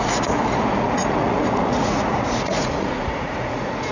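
Chef's knife slicing an onion thin on a wooden cutting board, with a few sharp, irregular knocks of the blade hitting the board. The two loudest come about half a second and two and a half seconds in.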